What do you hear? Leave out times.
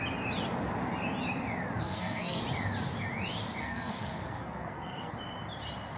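Many birds chirping at once: a dense run of short, high, downward-sliding chirps. Underneath is a steady background rumble of city noise that swells and fades.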